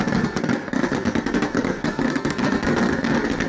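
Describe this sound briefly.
Fireworks display.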